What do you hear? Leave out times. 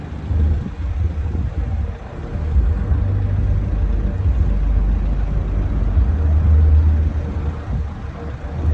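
Lifting machinery of a vertical-lift road bridge running steadily as the span rises, a low hum under a gusty rumble that swells and dips irregularly.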